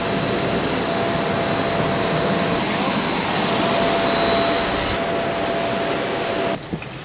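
Airliner's jet turbine running on the ramp: a steady roar with a faint high whine. It cuts off suddenly about six and a half seconds in.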